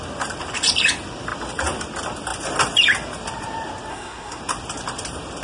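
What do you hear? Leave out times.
A flock of budgerigars in an aviary giving short, sharp chirps, about a dozen scattered irregularly, most of them falling in pitch, with some wing fluttering.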